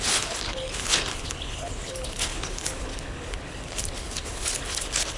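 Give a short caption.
A thin black plastic garbage bag rustling and crinkling in irregular crackles as it is pulled open and spread out by hand.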